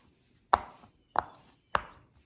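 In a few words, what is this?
pop-it toy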